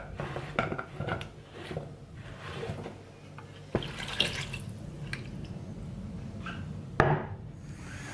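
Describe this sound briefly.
A knife cutting peeled potatoes on a plastic cutting board.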